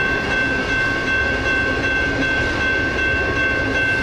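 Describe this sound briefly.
Railroad crossing warning bells ringing steadily and without a break while a Union Pacific intermodal freight train of trailers and double-stack containers rolls past with a low rumble of wheels on the rails.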